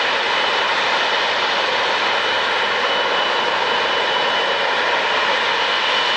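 Jet airliner engines running steadily: an even rushing noise with a thin high whine that grows a little stronger near the end.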